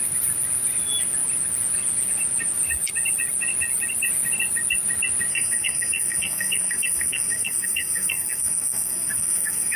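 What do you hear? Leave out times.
A steady, high-pitched insect drone.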